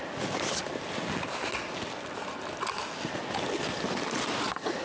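Footsteps and shifting boots on loose rocky gravel: stones crunching and clacking together in irregular knocks, roughly one a second.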